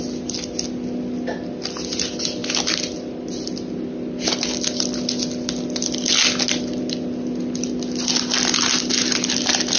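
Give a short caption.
Foil candy wrapper of a Merci Petits chocolate crinkling as its twisted ends are undone and it is peeled open by hand. The crackles come in short irregular bursts.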